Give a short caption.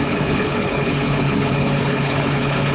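Petrol station fuel dispenser running while a car is refuelled: a steady mechanical hum from the pump with fixed tones, unbroken throughout.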